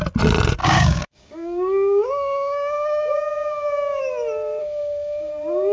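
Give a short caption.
A goose honking briefly.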